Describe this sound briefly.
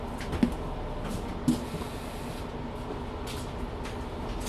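Inside a Mercedes-Benz Citaro C2 LE city bus: scattered rattles and clicks over a low running noise.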